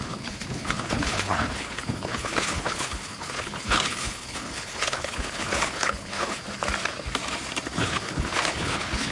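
Irregular knocks and clicks over a background of rustling, several a second and unevenly spaced, as food is handled and prepared by hand.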